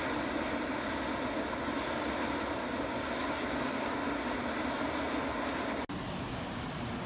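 Steam and hot water jetting hard from a fumarole (ausol), a loud, steady rushing hiss. It cuts out for an instant about six seconds in, then carries on.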